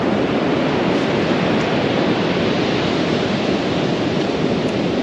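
Steady rush of ocean surf breaking and washing on the beach.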